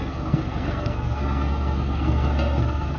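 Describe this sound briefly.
Diesel engine of a small 2 ft gauge locomotive running with a low, steady rumble as it moves slowly away along the track, the sound fading gradually.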